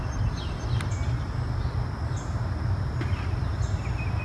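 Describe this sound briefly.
Outdoor ambience.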